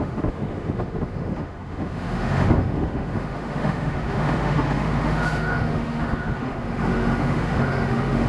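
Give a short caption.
CAT D3K LGP crawler dozer's diesel engine running as the machine drives about on its tracks.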